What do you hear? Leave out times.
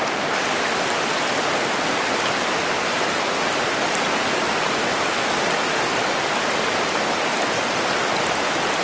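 River water rushing over rocks and rapids: a steady, even rush of flowing water.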